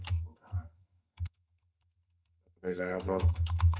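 Typing on a computer keyboard: a few separate keystrokes in the first second and a half, then a quick run of keys near the end.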